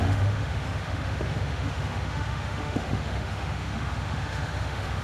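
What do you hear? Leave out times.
Jeep Wrangler engine running at low speed as the Jeep crawls up a rutted, rocky dirt trail, a steady low rumble.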